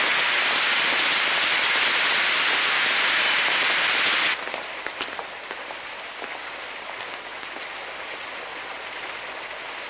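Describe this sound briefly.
Heavy rain pouring steadily, a dense hiss.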